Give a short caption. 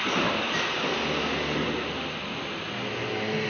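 Engineering train wagons rolling past along the platform.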